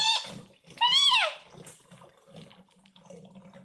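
A young child's high-pitched squeals of excitement: one ending just after the start, a second about a second in that rises and falls. Faint water trickling and gurgling through the tornado tube between two joined plastic bottles runs underneath.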